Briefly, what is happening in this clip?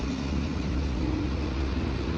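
Diesel engine of a KSRTC bus running under the driver's-cab floor, with steady road and cabin rumble.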